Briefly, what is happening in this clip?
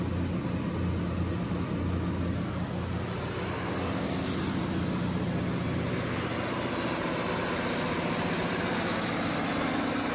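Cummins KTA50-G3 V16 turbocharged diesel engine of a 1250 kW generator set running steadily, a deep even drone with its engine-driven radiator fan.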